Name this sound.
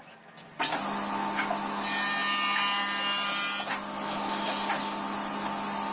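circular saw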